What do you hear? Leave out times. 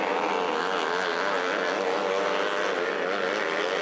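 Several 250cc winged micro sprint cars racing together on a dirt oval, their small high-revving engines overlapping and wavering up and down in pitch as they go through the turns.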